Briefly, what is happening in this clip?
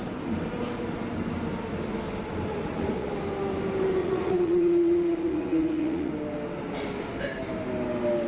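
Jubilee Line 1996 Stock train slowing into a station, heard from inside the carriage: the traction motors whine in several tones that fall in pitch over the rumble of wheels on rail.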